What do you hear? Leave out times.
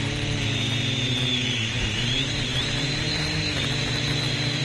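Syma X1 toy quadcopter's motors and propellers whining, picked up close by a camera strapped on top, the pitch wavering up and down with the throttle.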